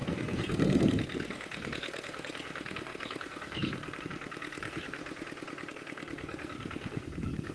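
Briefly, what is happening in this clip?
Two-wheel walking tractor's single-cylinder diesel engine running steadily as it pulls a plow through wet mud, with irregular low thuds and splashes from the cage wheels churning the field.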